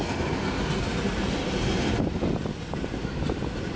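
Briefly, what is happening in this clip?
Double-stack intermodal freight cars rolling past at a steady pace: a continuous rumble of steel wheels on rail, with a scatter of clicks and clunks as wheelsets pass over the track.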